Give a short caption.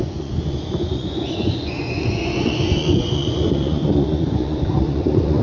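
Electric tram running past.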